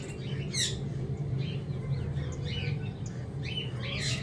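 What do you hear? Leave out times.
Small birds chirping, many short quick calls repeated throughout, over a steady low background hum.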